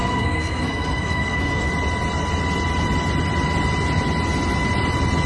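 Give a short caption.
MH-60S Knighthawk helicopter heard from inside its cabin at the open door: a steady rumble of rotor and engines with a constant high whine over it.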